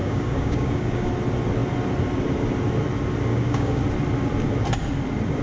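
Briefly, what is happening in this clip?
Steady mechanical hum of workshop background noise.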